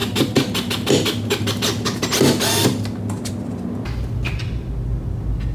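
Hand ratchet clicking in quick strokes as a lag bolt is driven through a TV wall-mount bracket into a wall stud, with one louder metal clack about two and a half seconds in. The clicking stops after about three seconds.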